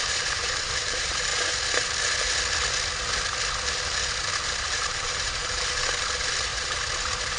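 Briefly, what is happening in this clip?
Motorcycle riding steadily at road speed: engine drone mixed with wind and road noise on the microphone, with scattered small crackles.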